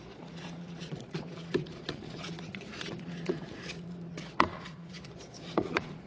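Light clicks and knocks from a car battery's plastic terminal cover and cable connectors being handled, the sharpest about four and a half seconds in, with two more near the end, over a steady low hum.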